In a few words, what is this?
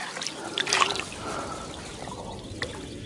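water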